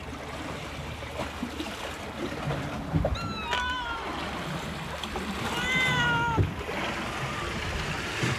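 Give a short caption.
Calico kitten meowing repeatedly.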